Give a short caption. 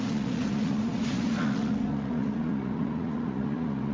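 OMORC 6-quart air fryer running mid-cook.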